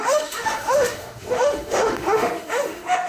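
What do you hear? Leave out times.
Dogs barking rapidly and without pause, one sharp bark after another.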